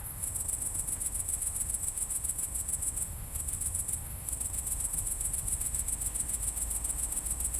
Marais-Vernier, France - Criquets
This day, we slept in a pasture. Here, some criquets sing during the night.